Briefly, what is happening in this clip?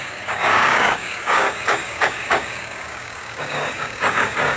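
Electric angle grinder spinning a buffing pad against a truck's aluminium hood: a steady motor whine whose pitch wavers under load.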